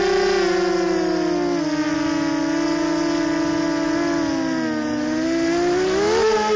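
Small FPV quadcopter's brushless motors and propellers whining, heard close up from the onboard camera; the pitch wavers with the throttle, dips about four and a half seconds in and climbs sharply near the end.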